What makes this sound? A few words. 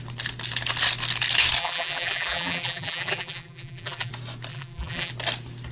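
foil wrapper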